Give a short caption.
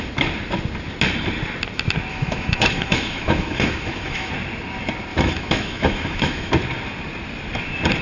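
Boxing gloves punching a freestanding heavy bag in quick combinations of jab, cross, hook and backfist.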